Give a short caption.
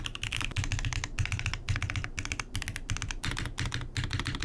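Typing on a KBDfans Taco75 mechanical keyboard: lubed and filmed Gateron Uhmknown switches in a top-mounted polycarbonate plate with no foam, under GMK Minimal keycaps.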